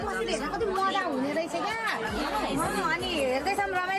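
Speech only: women talking, with several voices overlapping in lively chatter.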